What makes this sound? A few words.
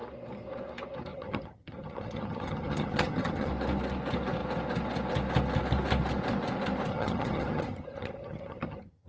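sewing machine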